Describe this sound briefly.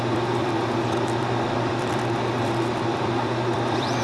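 Dremel Digilab LC40 laser cutter and its booster fan running with a steady hum and whir.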